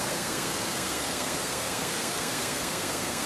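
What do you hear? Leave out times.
Steady rushing of a cascading mountain waterfall.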